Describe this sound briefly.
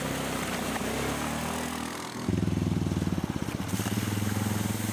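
ATV (quad bike) engines running and revving as the quads drive through muddy water puddles, with splashing. The engine note shifts and changes abruptly a few times.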